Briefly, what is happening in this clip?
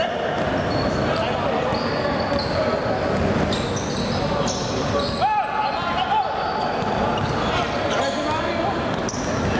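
Basketball being bounced on a hardwood gym court amid players' voices, with short high sneaker squeaks, all echoing in a large hall.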